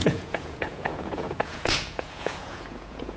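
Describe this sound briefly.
Laughter from a man and a woman, a few light clicks.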